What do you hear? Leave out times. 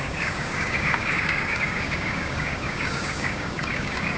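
A large flock of jackdaws calling in flight as they gather to roost, a dense overlapping chatter of short calls.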